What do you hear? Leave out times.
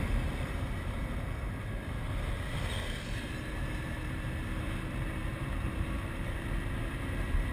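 MZ ETS 250 Trophy Sport's single-cylinder two-stroke engine running while the bike is ridden, over a dense low rumble of wind and road noise. Its pitch rises slowly several times.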